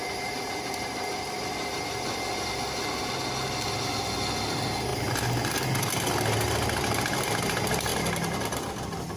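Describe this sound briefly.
Bench drill press running, its bit cutting into a small scrap disc-brake part held in pliers.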